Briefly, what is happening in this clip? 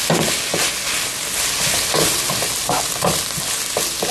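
Ground beef and shredded cabbage sizzling steadily in a frying pan while a wooden spoon stirs them, scraping and tapping against the pan at irregular moments.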